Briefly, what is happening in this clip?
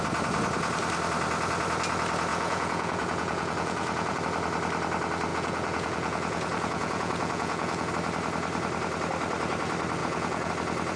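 Sailing yacht's engine running steadily with a rapid, even knocking beat as the boat motors along.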